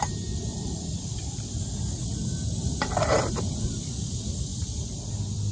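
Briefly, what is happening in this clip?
Metal mess-tin lid clinking and rattling on a lit wood-burning mini rocket stove.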